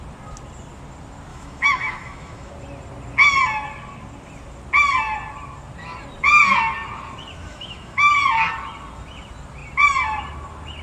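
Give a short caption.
Chickens clucking.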